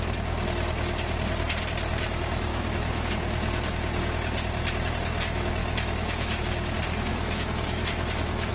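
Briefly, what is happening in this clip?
David Brown 995 tractor's three-cylinder diesel engine running steadily while pulling a hay rake.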